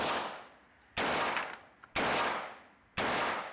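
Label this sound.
rifle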